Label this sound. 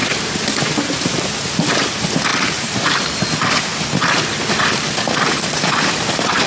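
horse hooves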